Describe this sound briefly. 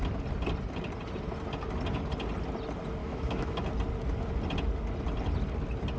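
Inside the cab of a small off-road vehicle driving slowly over a dry gravel riverbed: the engine runs steadily with a constant whine, while loose stones click and crunch under the tyres and the body rattles.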